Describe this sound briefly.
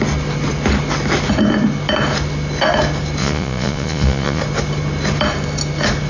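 Kitchen knife scraping and knocking against a ceramic planter and through dry potting soil while prying out a cactus root ball, with a handful of sharp, irregular clicks and scrapes.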